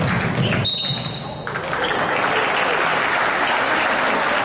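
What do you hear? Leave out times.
Crowd noise of a basketball game in a gym.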